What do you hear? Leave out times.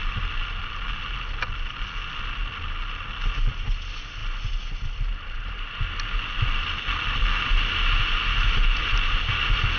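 Wind rushing loudly over a helmet-mounted action camera, with the low rumble of a mountain bike's knobbly tyres rolling fast over grass and dirt trail.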